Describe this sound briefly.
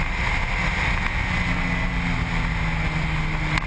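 Wind and road roar on a Subaru WRX STi's front bumper at track speed, with the car's turbocharged flat-four engine note rising and falling as it accelerates and lifts through the corners.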